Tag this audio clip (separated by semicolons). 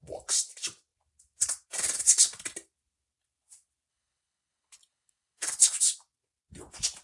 monster; creature; space; weird; gabber; clicking; bug; Insectoid